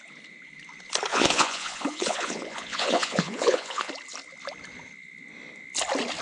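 A small Murray cod thrashing and splashing at the water's surface beside a kayak as it is drawn in on the line, in irregular splashes over several seconds, with a fresh burst of splashing near the end as a hand reaches into the water for the fish.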